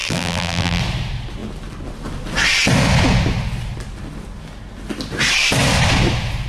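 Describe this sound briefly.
Middle kicks landing on held Thai pads.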